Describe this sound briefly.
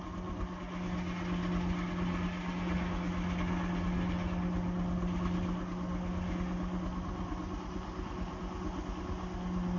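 George White steam engine running, belted to a Waterous circular sawmill, the machinery giving a steady hum.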